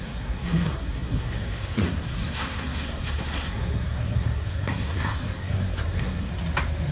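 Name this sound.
room hum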